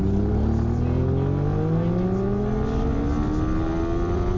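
Sport motorcycle engine accelerating hard through one long pull, its pitch rising smoothly and steadily.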